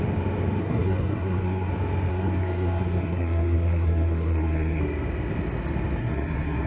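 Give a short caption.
Triumph Tiger Explorer XRx motorcycle's inline three-cylinder engine running under way, with wind rush on the microphone.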